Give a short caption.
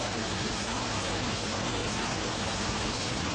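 Floodwater of a swollen river rushing and churning in a steady, even wash of noise.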